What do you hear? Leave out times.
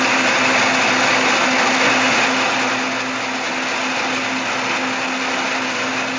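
Milling machine running a conical chamfer cutter along the edge of a metal bar: a steady motor and spindle hum with one constant tone under a cutting hiss.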